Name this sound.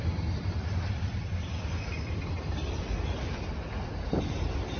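freight train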